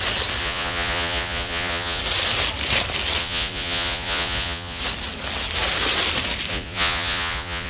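A macaque eating a ripe mango up close, biting and tearing the soft flesh with a steady run of small crackling, tearing noises.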